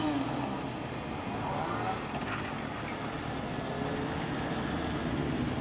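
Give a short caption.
Sport motorcycle engines revving hard and repeatedly, their pitch climbing and falling with the throttle as the bikes are held up on wheelies. More than one bike runs at once, their engine notes overlapping.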